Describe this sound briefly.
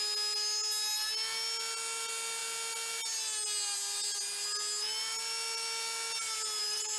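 Handheld rotary tool with a small bit running steadily with a high whine as it grinds and smooths the work, its pitch sagging a little now and then as the bit is pressed in.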